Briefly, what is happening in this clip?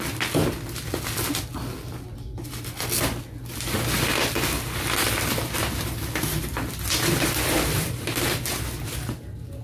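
Plastic bubble wrap crinkling and crackling as it is cut open with a knife and pulled away from a cardboard box, with irregular sharp snaps.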